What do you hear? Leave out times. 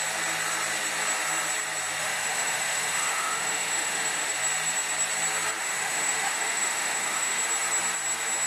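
Four brushless quadcopter motors running together with a steady whine.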